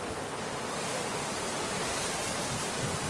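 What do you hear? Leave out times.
Mountain river rushing over rapids: a steady, even roar of white water.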